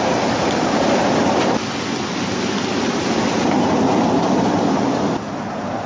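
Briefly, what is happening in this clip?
2013 Range Rover Vogue 3.0 TD V6 driving past on a wet road: tyre and road noise swelling and fading through a series of pass-bys, each one cut off abruptly.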